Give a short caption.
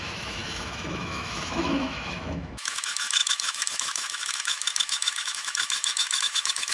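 Latex paint being scraped off a painted wooden drawer by hand, peeling away in strips.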